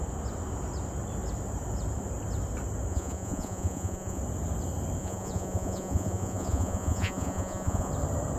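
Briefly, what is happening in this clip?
Steady high-pitched insect drone, over a low rumble, with a few brief faint chirps.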